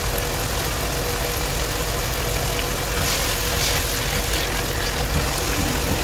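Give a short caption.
A kitchen fan runs with a steady hum and a thin, constant tone.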